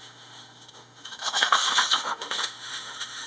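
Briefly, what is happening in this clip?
Paper pages of a picture book rustling as they are separated and turned.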